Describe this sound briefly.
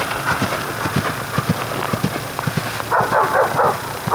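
Hoofbeats of a horse cantering on dry grass turf, a steady run of soft thuds.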